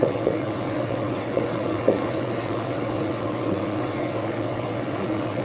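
Marker pen writing on a whiteboard: faint, short scratchy strokes one after another, with light taps under half a second in and at about one and a half seconds in.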